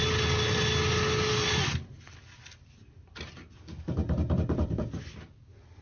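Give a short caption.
Power drill spinning a rotary dryer-vent cleaning brush through the duct.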